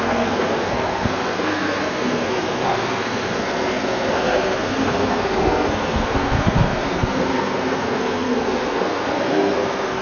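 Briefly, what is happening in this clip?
Steady rush of water running and pouring into tiled plunge pools, with faint voices in the background.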